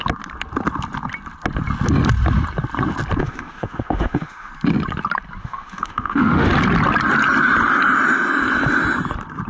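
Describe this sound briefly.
Scuba regulator breathing underwater.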